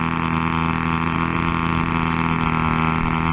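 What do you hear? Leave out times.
New model airplane engine running in on a test stand.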